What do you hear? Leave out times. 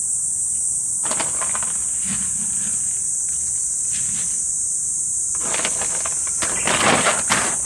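Steady high-pitched chorus of insects, with scattered short knocks and clicks of plant pots and soil being handled.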